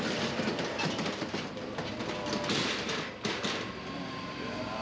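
Metal roller shutter being lifted by hand, its corrugated slats rattling and clattering as it rolls up, loudest about three seconds in before it settles.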